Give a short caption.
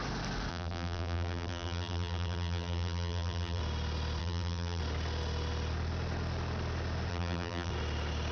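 Farmall Super A tractor's four-cylinder gasoline engine running steadily.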